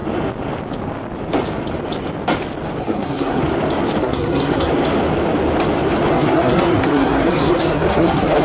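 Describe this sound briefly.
Steam tram train running along the track, heard from an open carriage platform: a steady rumble and clatter of the wheels on the rails.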